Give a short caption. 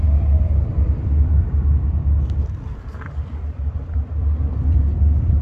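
Wind buffeting the microphone: a steady, loud low rumble that wavers in strength.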